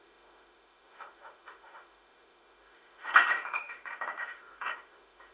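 Small tin Christmas decorations hanging on a stair banister clinking and rattling as a cat bats at them. A few light clicks come first, then a burst of metallic clinking with a short ringing tone about three and a half seconds in, lasting about a second and a half.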